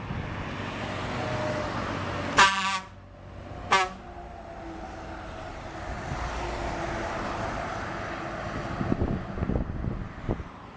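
Scania truck's air horn giving two loud blasts, a longer one and then a short one about a second later, over the noise of passing truck and road traffic.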